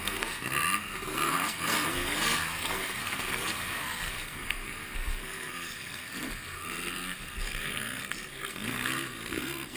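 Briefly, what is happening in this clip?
Dirt bike engine heard from the rider's helmet, revving up and falling back again and again as he accelerates, shifts and rolls off through the turns of a motocross track.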